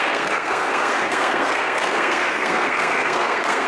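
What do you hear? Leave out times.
Audience applauding steadily.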